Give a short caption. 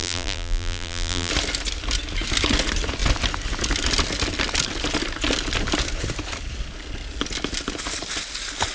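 Mountain bike riding over a rocky forest trail: tyres crunching over stones and gravel, with the bike rattling and knocking over the bumps. A steady low rumble of wind buffets the camera microphone throughout.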